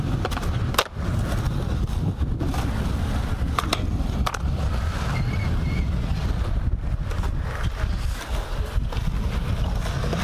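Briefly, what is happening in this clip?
Skateboard wheels rolling on rough pavement in a steady low rumble, broken by sharp clacks of the board snapping and landing.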